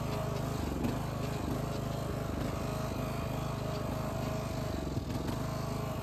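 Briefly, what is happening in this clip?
Riding lawn mower engine running steadily while the mower is being driven.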